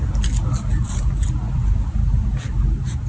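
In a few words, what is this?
kitten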